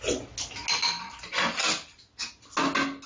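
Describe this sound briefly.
Metal spoon and chopsticks clinking and scraping against ceramic bowls while eating: a handful of separate clinks.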